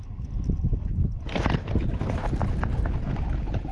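Wind buffeting the microphone on a kayak, with a scattering of light clicks and knocks that start about one and a half seconds in.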